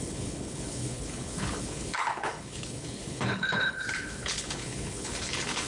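Knocks and clinks of seasoning containers being handled on a kitchen counter: a couple of knocks about one and a half seconds in, then a sharper clink with a short ring about three seconds in, followed by lighter taps.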